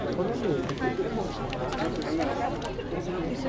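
Several people chatting at once, a murmur of overlapping voices with no single clear speaker, with a few light clicks.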